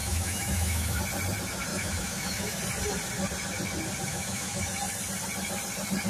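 Paint spray gun hissing steadily as compressed air atomises white paint onto the van's side panel, over a constant low machine hum.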